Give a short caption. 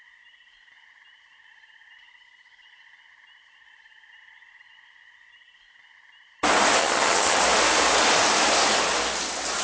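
Shower head spraying water over a person washing their hair.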